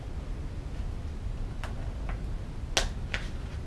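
Scissors snipping through wrapping paper and tape on a gift package: a few short, sharp clicks in the second half, the loudest about three seconds in.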